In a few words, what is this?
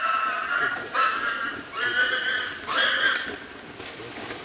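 wild boar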